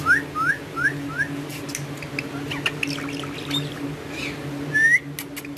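Green ringneck parakeet making short rising chirps, four in quick succession near the start, then scattered short calls and clicks and one more rising note about five seconds in. A steady low hum runs underneath.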